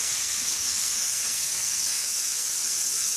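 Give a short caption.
ČSD 475.1 steam locomotive blowing off steam from its open cylinder drain cocks as it starts away: a loud, steady hiss throughout.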